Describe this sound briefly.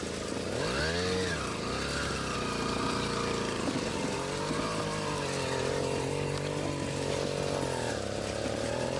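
Small engine of a motorized bicycle running.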